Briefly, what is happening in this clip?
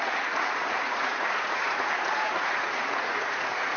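Audience applauding steadily after a flute ensemble performance.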